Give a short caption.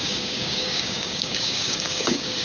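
Footsteps over dry brush and cut branches.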